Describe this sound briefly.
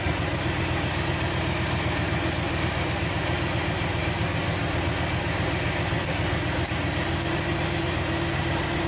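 A 1998 Chevy Silverado 2500's 5.7-litre V8 idling steadily at about 800 rpm. The idle stays high instead of dropping because the engine is sucking air through a leaking intake manifold gasket via the crankcase.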